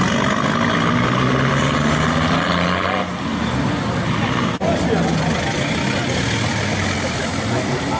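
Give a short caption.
Modified cars' engines revving and pulling away one after another, their pitch rising and falling. The sound cuts off abruptly between short clips several times.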